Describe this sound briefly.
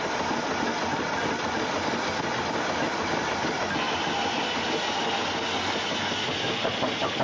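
Steam engine running with a rapid, even beat.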